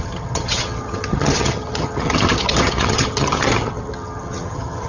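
Plastic fish-shipping bags full of water crinkling and tapping as they are handled and floated in an aquarium, a cluster of sharp clicks and rustles through the middle, over a steady low hum.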